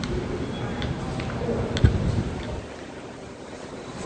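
Indistinct voices in a room, with a single sharp thump about two seconds in.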